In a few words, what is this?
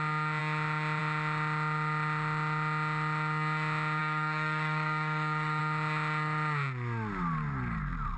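electric motor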